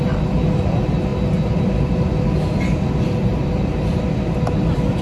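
Steady low rumble of cabin noise aboard an Airbus A321, with a faint steady hum over it.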